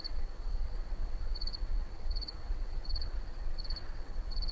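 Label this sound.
cricket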